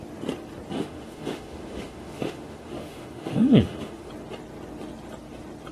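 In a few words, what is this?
chewing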